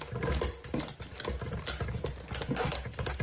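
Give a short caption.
Hand-cranked rotary food mill turning, its blade scraping over the perforated disc in a rapid patter of small clicks and scrapes as cooked potatoes are pressed through.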